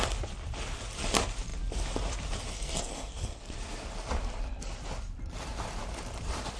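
Bubble wrap crinkling and rustling as hands unwrap it, with irregular crackles and short snaps throughout.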